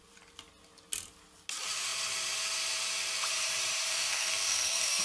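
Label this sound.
drill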